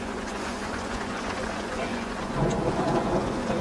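Heavy rain falling on the roof and windows, a steady hiss with a faint low hum underneath.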